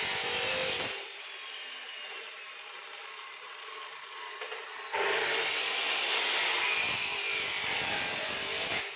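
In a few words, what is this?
chop saw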